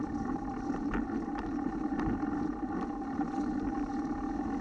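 Mountain bike rolling down a leaf-covered forest trail, heard from the rider's own camera: a steady rumble and hum of riding noise, with a few sharp clicks and knocks as the bike goes over bumps.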